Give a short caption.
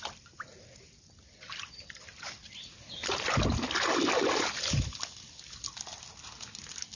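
A large basket scooped through shallow water and lifted out: splashing and sloshing, with water trickling off.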